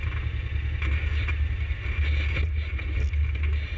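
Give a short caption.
ATV engine running steadily with a low drone, with frequent knocks and rattles over it.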